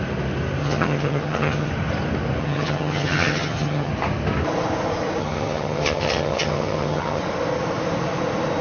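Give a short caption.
Food-stall preparation sounds against steady street traffic noise: stainless steel pots and utensils knocking, with bursts of water splashing and pouring. The sound changes abruptly several times.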